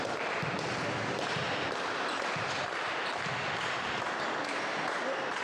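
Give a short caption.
Indoor volleyball play: many short, sharp slaps and thuds of the ball and players' feet over a steady murmur of spectators' voices, echoing in a large sports hall.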